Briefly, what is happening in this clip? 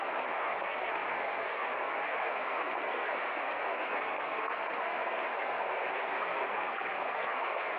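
Shallow rocky stream rushing and splashing over stones in small cascades: a steady, even rush of water with a few brief brighter splashes.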